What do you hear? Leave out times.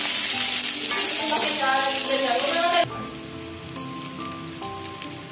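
Sliced onion, garlic and ginger sizzling in hot oil in a wok as they are tipped in and stirred with tongs.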